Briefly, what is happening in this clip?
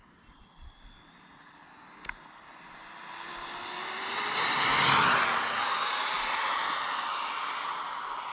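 Brushless electric motor and drivetrain of an Arrma Limitless RC speed-run car whining.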